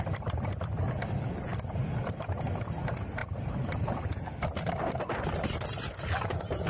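Mountain bike ridden fast over rough dirt trail, heard close on a ride-along camera: wind buffeting the microphone over tyre noise and rapid clattering rattles of the bike. It cuts off suddenly near the end.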